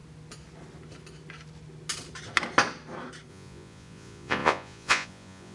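Steel and cast-iron parts of a home-made milling-machine power feed clinking and clacking as they are handled and fitted together. There are a few sharp metallic clacks about two to three seconds in and again near five seconds, over a faint steady low hum.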